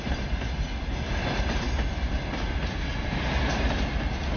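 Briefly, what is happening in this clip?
Freight train of open gondola wagons rolling past: a steady, loud rumble of steel wheels on rail, with the clickety-clack of wheelsets over the rail joints and a thin steady high tone above.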